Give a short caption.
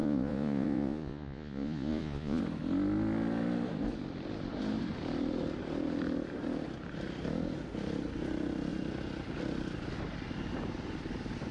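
Dirt bike engine close to the handlebar camera, revving up and down over and over as the throttle is opened and closed along a rough trail.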